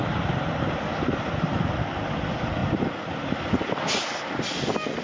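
Caterpillar C15 diesel engine of a Peterbilt 387 semi truck running with a steady rumble. About four seconds in there are two short hisses of released air, half a second apart, from the truck's air system.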